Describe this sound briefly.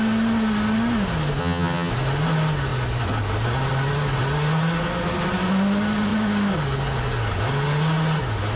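Hyundai i20 N Rally1 Hybrid's 1.6-litre turbocharged four-cylinder engine, heard from inside the cockpit, driven hard. The revs climb and drop over and over through gear changes and lifts.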